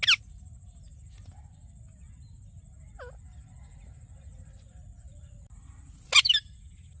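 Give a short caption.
Indian ringneck parrot screeching.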